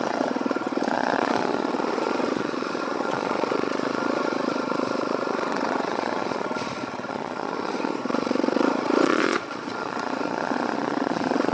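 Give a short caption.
Suzuki DRZ400E single-cylinder four-stroke dirt bike engine pulling along a trail, revving up and down with the throttle.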